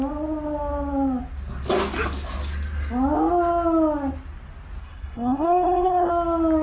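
Cat's defensive threat yowls at its own reflection, taken for a rival cat: three long, low drawn-out yowls, each rising and then falling in pitch, with a short sharp hiss about one and a half seconds in.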